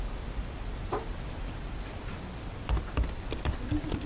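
Computer keyboard and mouse clicks while editing code: one sharp click at the start, then about four quick clicks within a second near the end.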